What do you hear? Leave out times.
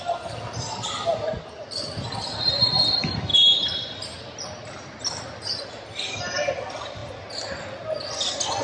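Basketball game sounds in a large, echoing gym: a ball bouncing on the hardwood court, sneakers squeaking now and then, and players and spectators calling out.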